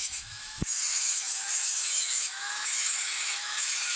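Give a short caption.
Handheld electric angle grinder running under load against a steel square-tube frame, a steady whine that wavers in pitch as the disc bites, over a hiss of grinding. It eases off briefly a few times.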